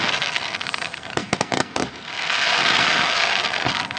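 Fireworks display: a quick run of about five sharp bangs from shells bursting, a little over a second in, with a longer stretch of dense crackling hiss after them and one more bang near the end.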